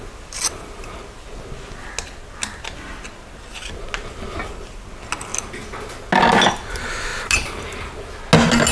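Steel spanners clicking faintly on the top fitting of a motorcycle rear shock absorber as it is tightened. This is followed by two loud bursts of metallic clanking and jingling about six and eight and a half seconds in, as the spanners are handled and taken off.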